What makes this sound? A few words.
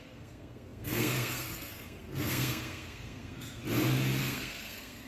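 engine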